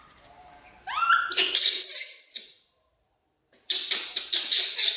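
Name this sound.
monkey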